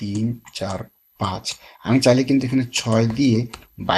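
A man talking, with a few computer keyboard key presses as code is edited.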